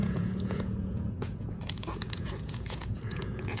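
Foil wrapper of a 1996 Pinnacle baseball card pack crinkling faintly as it is handled and torn open, with scattered small crackles.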